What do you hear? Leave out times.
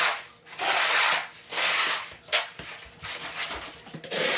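Quarter-inch notched steel trowel scraping thinset mortar across the floor in quick repeated strokes.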